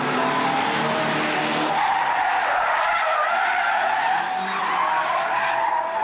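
A saloon car's engine revving, then from about one and a half seconds in its tyres squealing on tarmac as the car is spun round.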